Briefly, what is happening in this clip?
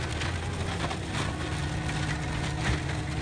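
Tractor-mounted Kadıoğlu branch shredder at work, its rotor breaking up pruned branches with a dense crackle of splintering wood over the steady drone of tractor and machine.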